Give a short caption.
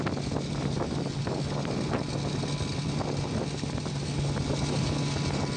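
1956 Johnson 5.5 hp two-stroke outboard motor running steadily at speed, pushing a small jon boat.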